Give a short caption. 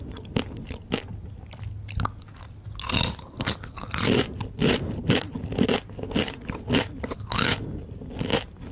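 Crispy deep-fried whole small rice-field crabs bitten and chewed close to the microphone.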